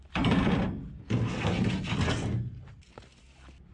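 A length of steel 2x4 box tubing sliding and scraping out of a pickup truck bed, in two long scrapes. A couple of light clicks follow near the end.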